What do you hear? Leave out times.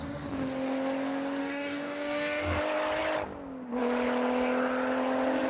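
Supercharged V6 engine of a Lotus Exige rally car driven hard. The engine note climbs and drops again and again as it accelerates and slows, and it breaks off suddenly a few times.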